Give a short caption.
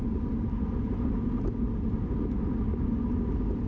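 Wind rush and road rumble on the microphone of a camera riding with a racing bicycle in a fast-moving pack: a loud, steady low rumble with a faint steady whine above it.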